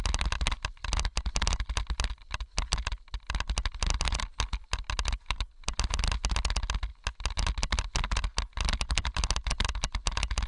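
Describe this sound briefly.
Mountain bike descending a rough dirt trail, heard through an action camera: a loud constant rumble of wind and vibration on the microphone with dense, rapid clattering and knocking as the bike and camera mount jolt over the ground.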